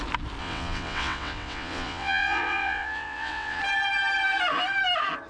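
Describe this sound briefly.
Wind and tyre noise of a mountain bike riding a wet trail.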